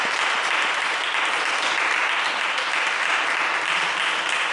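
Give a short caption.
Audience applauding.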